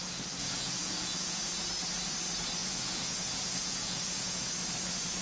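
Drum and bass DJ set over club speakers in a beatless breakdown: a loud, steady wash of distorted noise over a low drone, with no drums.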